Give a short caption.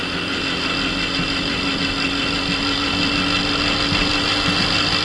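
Dafra Super 50cc motorcycle engine running steadily at cruising speed, its pitch creeping slowly upward through the first part, over a steady rush of wind and road noise.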